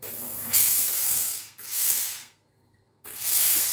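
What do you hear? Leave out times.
Laurastar steam-generator iron releasing steam in three hissing bursts.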